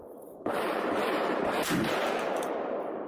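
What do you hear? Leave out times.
AR-15 rifle in .223 fired in slow, deliberate single shots.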